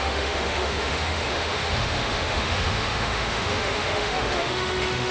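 Steady rushing outdoor noise with a low, uneven rumble underneath; a faint steady hum joins about three and a half seconds in.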